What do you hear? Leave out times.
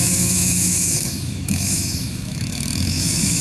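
Outdoor background.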